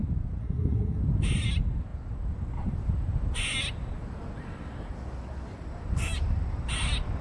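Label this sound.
squirrel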